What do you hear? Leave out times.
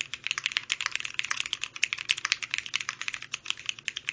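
Fast typing on a Monsgeek M1W mechanical keyboard built with no foam, a tape mod, a PC plate, ABS keycaps and lubed Cherry MX Hyperglide Black linear switches: a dense run of key clacks in bursts, broken by several brief pauses.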